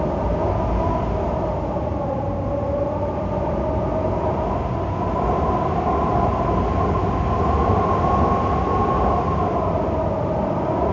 Tienen, Belgique - The wind in a nearly abandoned aircraft base
Recording of the wind in a nearly abandoned aircraft base. There's only a few landings during the Sunday. The other days everything is empty. In fact almost all the buildings are completely trashed. On the plains, there's a lot of wind today. The wind makes its way through a broken door. It's a cold sound, punctuated by slamming door and even a glass pane that breaks on the ground. Ouh ! Dangerous ! One hour recording is available on demand.